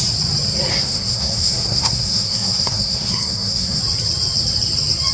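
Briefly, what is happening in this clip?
Steady, high-pitched drone of an insect chorus in forest, over a low background rumble.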